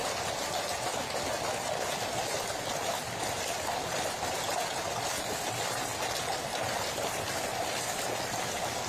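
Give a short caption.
The horse-drawn Gold State Coach rolling past, its wheels making a steady rumble on the road, with the horses' hooves clopping faintly through it.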